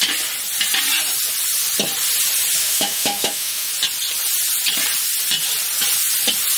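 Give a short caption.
Sliced shallots and garlic sizzling in hot oil in a steel wok, with a steady hiss, while a metal spatula stirs them, scraping and clinking against the pan again and again.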